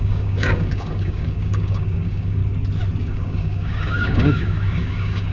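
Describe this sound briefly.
Suzuki outboard motor idling with a steady low hum.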